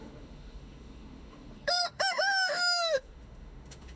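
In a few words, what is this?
rooster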